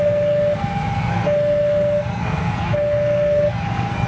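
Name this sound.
crossing alarm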